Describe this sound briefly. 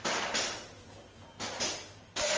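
A quick series of knocks and scrapes from a sliding-door railing being fitted to its jamb, each one ringing briefly in a bare room.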